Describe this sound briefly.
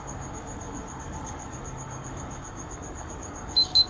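Buzzer on a remote-control fan's circuit board, reused as a continuity tester, giving three pairs of short high-pitched beeps as its test leads touch a thermal fuse, a sign that the fuse conducts. A faint steady high whine runs underneath.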